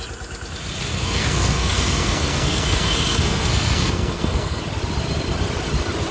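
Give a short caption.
Motor scooter engine running.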